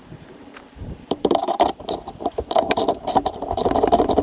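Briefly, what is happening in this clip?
Hardware on a Toro snowblower's handle being fitted and tightened by hand: small metal clicks and rattles, with stretches of denser rubbing and rustling.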